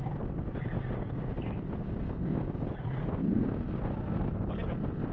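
Motorcycle running along a road, a steady engine rumble under wind noise buffeting the microphone.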